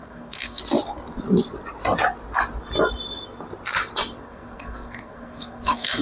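Crisp pani puri shells cracking and crunching as they are bitten and eaten fast, a dozen or so short, sharp crunches at irregular intervals.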